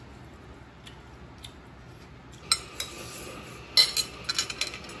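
Metal spoon and chopsticks clinking against ceramic plates while eating fried rice: faint ticks at first, a sharp clink about two and a half seconds in, then a quick cluster of clinks a little past four seconds.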